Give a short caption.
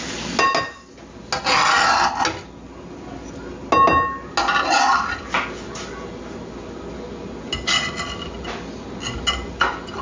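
A kitchen knife clinking against a ceramic bowl and scraping on a wooden cutting board while chopped garlic is moved into a bowl of rice.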